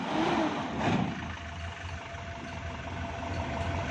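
Diesel engine of a Mitsubishi Fuso 4x4 light dump truck, revved up and back down about half a second in, then running steadily under load with a thin whine as the truck crawls down a plank ramp, gradually getting louder.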